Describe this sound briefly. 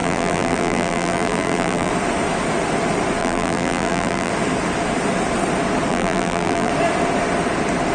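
D51Y-1000 ring rolling machine running: a loud, steady mechanical noise with a constant hum through it and no distinct knocks.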